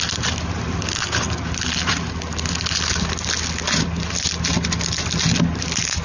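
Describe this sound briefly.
Pink foam-bead slime (floam) being cut with scissors, crunching in separate bursts.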